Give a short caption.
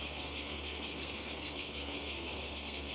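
Cicadas in chorus, a dense, steady, high-pitched buzzing that never lets up.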